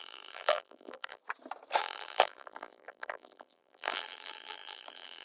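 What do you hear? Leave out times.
Cordless drill boring holes into a concrete wall. It runs in several short bursts.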